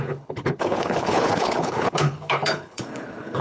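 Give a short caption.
Handheld propane torch with a yellow gas cylinder, lit to start the fire in a steel smoker's firebox. First comes a run of metal clicks and clatter.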